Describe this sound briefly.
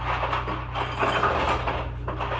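Kitchen handling noises.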